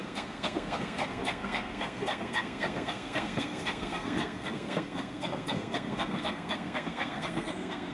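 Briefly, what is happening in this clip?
Steam-hauled passenger train running, heard from a carriage window.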